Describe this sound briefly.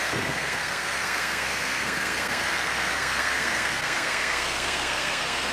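Storm wind and driving rain rushing steadily in a dense, unbroken roar.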